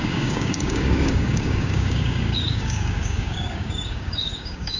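A small motorcycle being ridden: its engine runs under steady wind rush on the microphone, with a few short high chirps in the second half.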